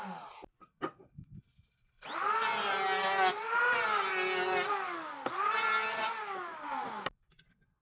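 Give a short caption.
Corded electric hand planer running, its motor pitch dipping and recovering with each quick pass over a small board.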